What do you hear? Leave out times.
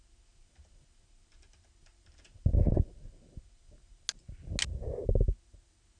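Computer keyboard keys and mouse buttons clicking as a project name is typed and the dialog is confirmed: a handful of sharp separate clicks.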